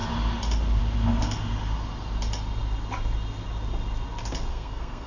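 A handful of short, sharp clicks at a computer, irregularly spaced about half a second to two seconds apart, as wallpaper thumbnails are selected one after another. Under them runs a low, steady hum.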